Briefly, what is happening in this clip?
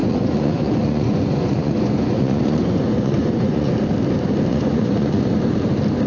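Steady roar of a jet airliner's engines and rushing air, heard from inside the passenger cabin during the climb after takeoff.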